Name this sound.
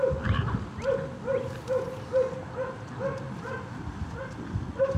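puppy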